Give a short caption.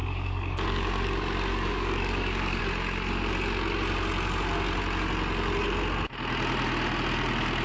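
Mahindra Yuvo Tech+ 585 DI tractor's four-cylinder diesel engine running steadily under load while pulling a five-tine cultivator through the soil.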